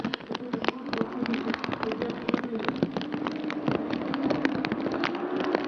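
Two drag cars' engines drone at a held pitch on a wet start line, rising slightly in the second half, under a dense, irregular crackling.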